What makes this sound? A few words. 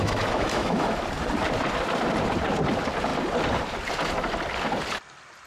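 wind, river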